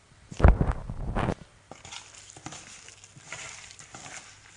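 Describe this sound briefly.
A hand squishing and mixing raw chicken strips with spice powders in a plastic tub: soft wet squelches and light clicks.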